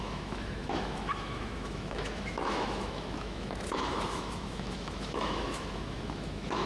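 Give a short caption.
Tennis rally on an indoor carpet court.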